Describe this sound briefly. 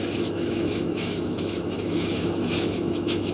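Thin plastic food-prep gloves rustling and crinkling as hands roll and shape a soft ball of food mixture, over a steady low hum.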